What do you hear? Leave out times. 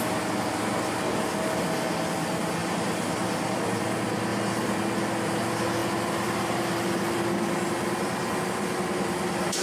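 Diesel railcar pulling away and gathering speed: its engine drone rises slowly in pitch over the running noise of the wheels.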